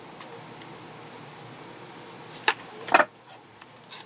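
A few short, sharp clinks of steel bolts shifting against each other in a plastic parts bin as a hand sorts through them, the loudest two near the end, over a steady low room hum.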